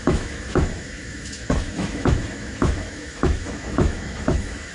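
Light, sharp taps of dots being dabbed onto paper, about two a second.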